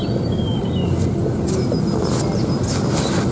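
Small birds chirping with short, high calls over a steady low outdoor rumble, with a few faint clicks.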